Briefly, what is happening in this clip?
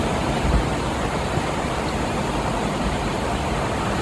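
Steady rushing noise of a fast-flowing flooded river.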